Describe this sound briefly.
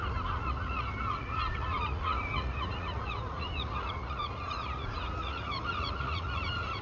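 A flock of silver gulls squawking and squabbling over food, a dense, continuous chatter of short, overlapping calls.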